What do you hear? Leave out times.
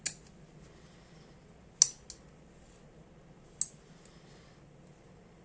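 Steel dental pick clicking and scraping against the metal of a Ronson Premier butane lighter while it probes the lighter's small metal gas filter: about six sharp, light metallic clicks at uneven intervals.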